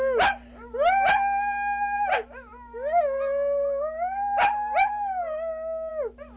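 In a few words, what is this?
dog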